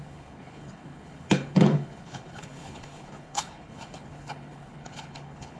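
Plastic clicks and knocks as the end cap of a roller massage handle is released with its two buttons and lifted off: two loud knocks close together a little under one and a half seconds in, then a lighter click, over a faint steady low hum.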